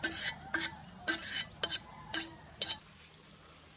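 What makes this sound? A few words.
pot stirring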